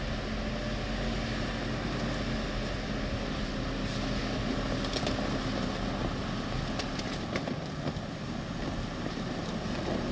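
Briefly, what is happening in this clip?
Solid-axle-swapped 2001 Nissan Xterra driving slowly over loose gravel, its engine running steadily and tyres rolling on rock.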